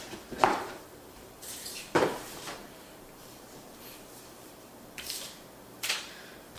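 Empty cardboard packaging being handled and moved aside: a handful of short rustles and knocks, the loudest about one and a half seconds in, with fainter ones later.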